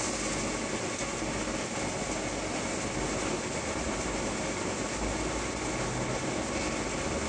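Steady, even background hiss and hum with no distinct events.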